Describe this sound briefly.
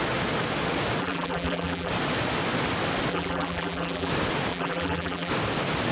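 Waterfall cascading down several rock ledges into a pool: a steady, unbroken rush of falling water.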